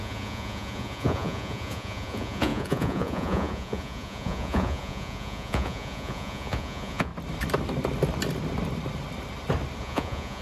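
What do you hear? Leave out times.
A Mack MR rear-loader garbage truck's diesel engine idling steadily.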